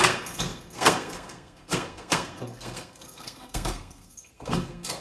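Keys jangling and a door lock being worked as an apartment front door is unlocked and opened: a series of sharp metallic clicks and knocks, several seconds apart.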